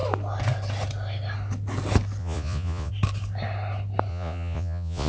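Handling noise: hands brushing and tapping against the recording phone, giving scattered sharp clicks and rustles over a steady low hum.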